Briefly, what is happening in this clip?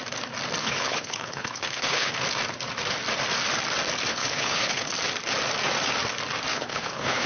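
Plastic mailer bag crinkling and rustling continuously as hands open it and pull out a pack sealed in a clear plastic bag.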